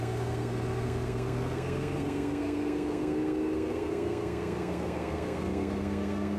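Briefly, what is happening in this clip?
Suzuki outboard motor running at speed under a boat, with the rush of wind and wake spray. Its pitch shifts a few times.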